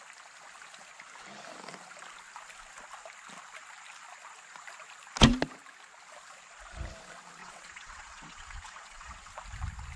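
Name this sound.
bow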